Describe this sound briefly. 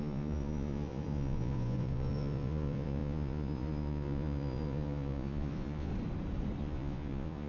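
MAN Lion's City Ü (A20) city bus under way, heard from inside the rear of the passenger cabin: a steady diesel engine and road noise.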